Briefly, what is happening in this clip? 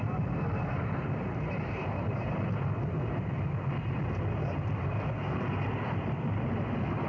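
Beriev A-40 Albatros amphibian's jet engines running at takeoff power, a steady rushing noise that holds for the whole takeoff run and climb-out.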